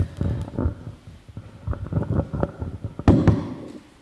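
Handling noise on a roving handheld microphone as it is passed to the next questioner: a run of irregular thumps and knocks, loudest in a pair a little after three seconds in.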